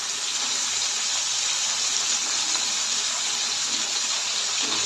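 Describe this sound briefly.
Fish steaks shallow-frying in hot oil in a nonstick pan: a steady sizzle with scattered small crackles and pops.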